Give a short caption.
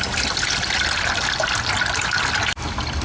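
Pre-mixed 50/50 engine coolant pouring from a jug into a plastic funnel on the coolant reservoir, a steady trickling splash as the cooling system is topped off.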